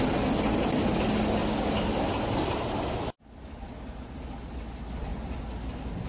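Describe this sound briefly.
Class 33 'Crompton' diesel locomotive 33103 passing close at low speed, its Sulzer eight-cylinder engine running and its wheels clicking over the rail joints.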